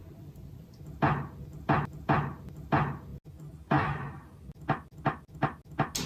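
A bully-stick chew held in a corgi's mouth knocking against the front of a bed's drawer: about five sharp knocks, then a quicker run of lighter taps.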